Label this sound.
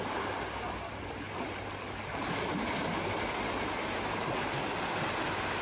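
sea waves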